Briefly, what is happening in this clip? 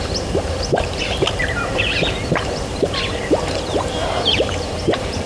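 Outdoor bush ambience.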